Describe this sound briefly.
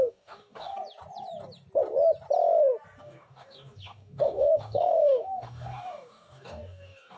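Spotted dove cooing.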